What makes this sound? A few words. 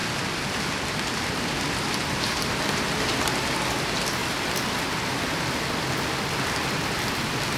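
rain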